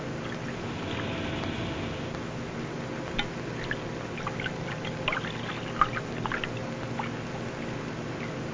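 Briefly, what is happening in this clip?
Water dripping and splashing in small irregular clusters, over a faint steady hum.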